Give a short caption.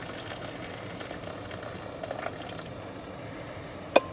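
A metal utensil scraping inside a cooking pot.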